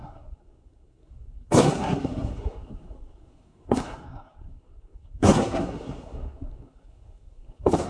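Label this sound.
fireworks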